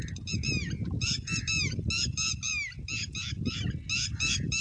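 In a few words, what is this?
bird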